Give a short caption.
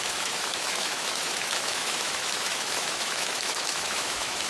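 Steady rain falling: an even hiss made of many small drop impacts, with no let-up.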